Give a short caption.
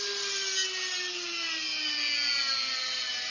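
Dremel rotary tool with a cutoff wheel running at high speed and cutting into the plastic case of a Ram active grille shutter actuator.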